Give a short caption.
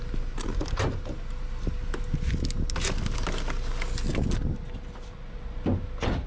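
Gear being stowed in a car trunk: a portable jump starter set down among tools with scattered knocks and clatter.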